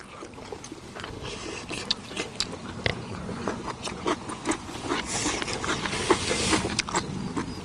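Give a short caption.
Several people chewing and eating stir-fried pork with kimchi, with mouth sounds and metal chopsticks clicking and scraping on bowls and the cast-iron griddle.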